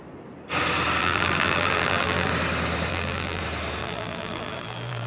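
Diesel engine of a 1996 Ford F-350 pickup with the 7.3 L Power Stroke, running steadily with a low hum, starting abruptly about half a second in.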